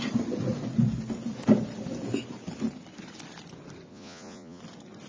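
Rustling and handling noise from clothing and a hand-held phone, with a few light knocks, as someone climbs down out of a truck cab.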